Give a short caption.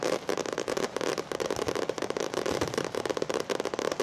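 Fireworks barrage.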